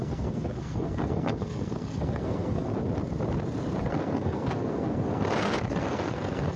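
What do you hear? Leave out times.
Wind buffeting the microphone of a phone on a moving motorcycle, a loud steady rumble over the sound of the ride.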